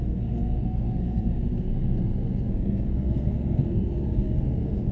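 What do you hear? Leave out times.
Citroën DS3 being driven at speed on a circuit, heard from inside the cabin: a steady low rumble of engine and road noise.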